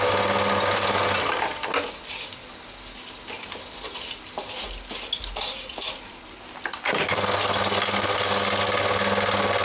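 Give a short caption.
Neckermann exclusiv 2000 Ton Super 8 sound projector running: its motor and film-transport mechanism make a steady mechanical chatter over a low hum.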